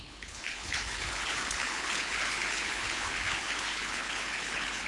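Audience applauding: many hands clapping, building within the first second and then holding steady.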